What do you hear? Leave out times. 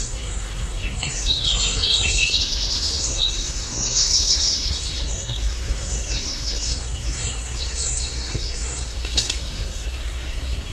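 Songbirds singing repeated short, trilled phrases over a low steady rumble.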